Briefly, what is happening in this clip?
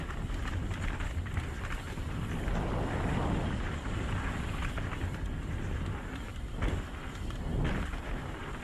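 Wind rushing over an action camera's microphone on a mountain bike riding down dirt singletrack.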